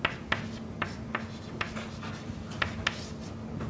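Chalk writing on a blackboard: faint, short strokes and taps at uneven intervals, about two a second.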